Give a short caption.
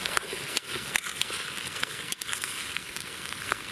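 Hot fat sizzling in a pot over a campfire as diced potatoes are tipped in on top of frying sausages and paprika and stirred with a spoon, with the wood fire crackling and sharp clicks here and there.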